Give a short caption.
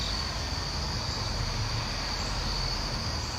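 Crickets chirring outdoors at dusk: a faint, steady high trill, with a soft low rumble beneath.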